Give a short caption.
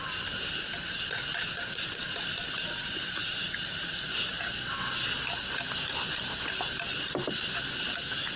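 Eating at a table: chewing and gnawing on chicken feet, with frequent small clicks of chopsticks and bowls, over a steady high chorus of insects.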